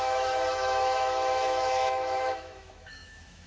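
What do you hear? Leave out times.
Locomotive air horn sounding the grade-crossing signal, long, long, short, long, the last blast the longest, over the low rumble of the approaching train.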